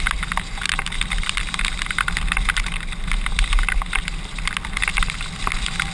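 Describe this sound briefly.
Mountain bike descending a rough forest trail.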